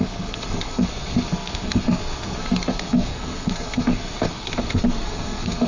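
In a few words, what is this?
handling noise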